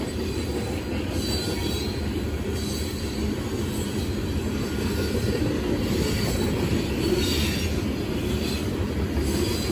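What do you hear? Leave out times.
Union Pacific freight train cars rolling past: a steady, loud rumble of steel wheels on rail.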